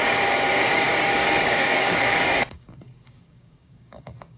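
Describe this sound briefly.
A hot air gun with a flat nozzle blows steadily: a loud rush of air with a steady whine, warming a fountain pen's grip section so that it can be unscrewed.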